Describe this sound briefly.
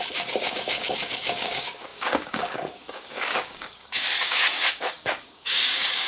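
Loose metal brake hardware clicking as it is handled.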